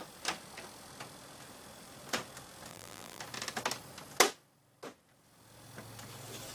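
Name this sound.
printer casing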